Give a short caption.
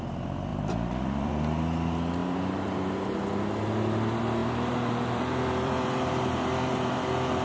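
Timberjack 225 cable skidder's diesel engine revving under load while working its blade behind a stump.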